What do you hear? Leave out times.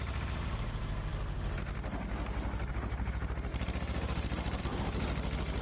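Small SAME tractor's engine running with a fast, even exhaust beat while pulling a trailer loaded with river stones.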